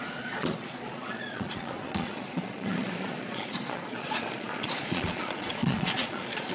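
A four-week-old Ragdoll kitten moving about on a tile floor: scattered light taps and scuffs, with one faint short mew about a second in.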